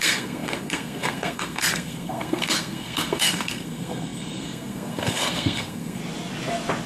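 Sharp clicks and knocks of a black plastic cookie tray being handled and tilted upright, a handful of them in the first three and a half seconds. A softer rustle follows around five to six seconds in.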